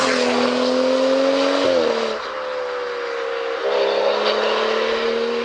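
BMW M235i's turbocharged straight-six with an Armytrix aftermarket exhaust, accelerating hard through the gears. Engine pitch climbs steadily in each gear and drops sharply at upshifts about one and a half and three and a half seconds in.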